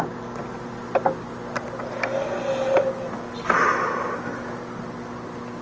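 A few scattered sharp clicks, single shots from airsoft guns out on the field, and a brief rustle about three and a half seconds in.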